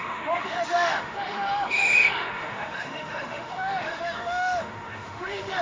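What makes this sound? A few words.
voices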